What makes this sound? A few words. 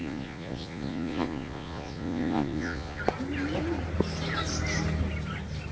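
dove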